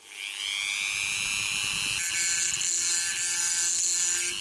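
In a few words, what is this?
rotary tool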